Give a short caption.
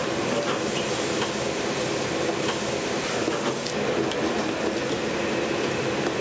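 Wok cooking: food sizzling in a wok over a loud gas burner, with a metal ladle clanking and scraping against the wok in short clusters of strikes.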